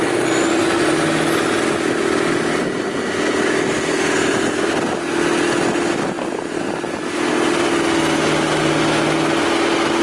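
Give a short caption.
Longtail boat's engine running steadily under way over a rush of wind and water.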